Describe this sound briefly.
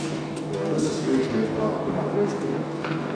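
Indistinct voices of workers talking in a large hall, in bursts, over a steady low hum, with a few sharp knocks.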